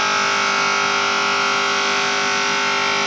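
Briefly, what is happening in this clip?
Corded electric hair clipper buzzing steadily as it runs through hair.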